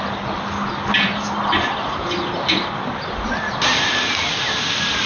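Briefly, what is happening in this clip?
Knife chopping fresh greens on a plastic cutting board.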